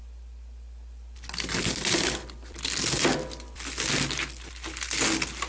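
Kitchen knife cutting through komatsuna (Japanese mustard spinach) stalks and leaves onto a white cutting board: four crunching cuts about a second apart, starting about one and a half seconds in.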